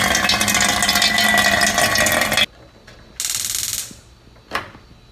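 Water running from a kitchen faucet into a stainless-steel sink, cut off abruptly after about two and a half seconds. Then a gas stove's spark igniter clicking in a fast run for about half a second as a burner knob is turned, followed by a single short knock.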